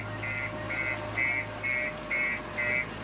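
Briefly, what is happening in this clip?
JCB 3DX backhoe loader reversing.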